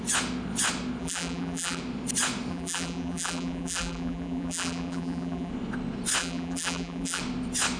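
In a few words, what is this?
welding machine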